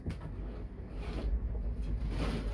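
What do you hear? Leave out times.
Rustling and handling noise as signs are put down and another is picked up, with a few sharp knocks.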